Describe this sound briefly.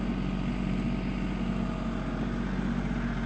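LS compact tractor's diesel engine running steadily while dragging a box blade through loose dirt.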